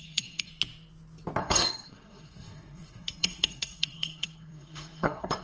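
Small hammer tapping a punch to drive a pin out of an AR-15 lower receiver, metal on metal. An even run of light taps, about four a second, then a louder knock about one and a half seconds in, another quick run of taps, and two heavier knocks near the end.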